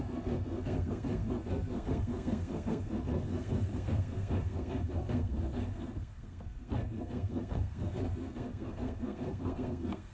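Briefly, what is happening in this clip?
Hand rasp filing the carved wooden tail of a corgi carving in fast back-and-forth strokes.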